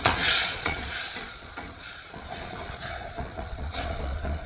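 Tadka of tomatoes and peas sizzling quietly in a pan while a spoon stirs and scrapes it. A short, louder hiss comes about half a second in, and a single click about four seconds in.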